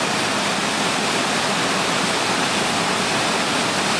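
Shallow stream rushing over rock slabs and small cascades: a steady, even rush of water.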